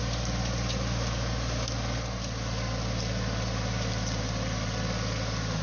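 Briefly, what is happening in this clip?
Kubota Aste A-195 compact tractor's diesel engine running steadily under load while pulling a two-furrow plough through the soil.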